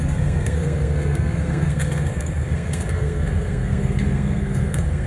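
Alexander Dennis Enviro400 MMC double-decker bus running, heard from inside the passenger saloon: a steady low engine drone, with scattered light clicks and rattles from the interior fittings.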